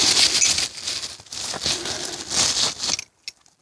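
Plastic bubble wrap crinkling and rustling as it is pulled off sticks of chalk by hand, with small clicks as the sticks knock together. A brief rising voiced 'oh' comes at the very start, and the handling stops about three seconds in.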